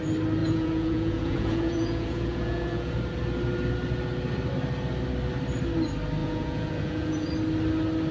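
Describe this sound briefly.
Bus engine and transmission heard from inside the passenger saloon while driving.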